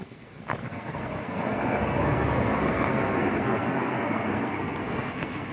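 A car's engine and tyres running nearby: the sound builds up over about a second, after a single click, and then holds steady.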